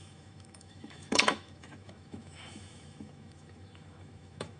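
Handling noise from an amplifier circuit board being picked up and turned over on a metal workbench: one sharp knock about one and a half seconds in, then a lighter click near the middle and a small one near the end.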